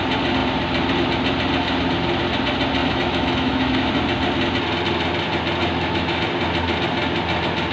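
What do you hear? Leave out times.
Nafees 26 HP horizontal single-cylinder diesel engine with a large flywheel, a slow-speed engine rated at 275 rpm, running steadily.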